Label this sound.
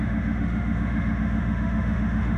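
truck engine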